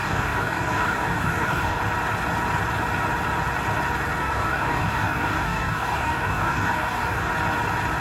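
Electric stand mixer running steadily, beating flour into cookie dough: a constant motor hum with a steady whine.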